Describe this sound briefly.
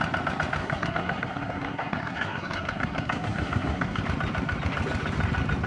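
Single-cylinder diesel engine of a Kubota walking tractor running steadily with rapid, even firing pulses while it pulls a disc plough through soil.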